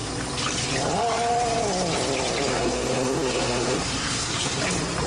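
Long-haired mixed-breed cat giving one long, drawn-out yowl, starting about half a second in and lasting over two seconds, rising and then slowly sinking in pitch while it is held on the exam table.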